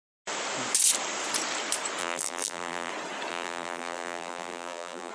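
Steady rush of a flowing river, cutting in suddenly under half a second in, with a few sharp metallic clicks and clinks between about a half and two and a half seconds in, the first the loudest.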